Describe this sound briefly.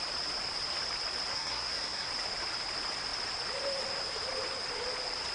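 Tropical rainforest at night: a steady, high-pitched insect chorus drones without a break over a constant hiss.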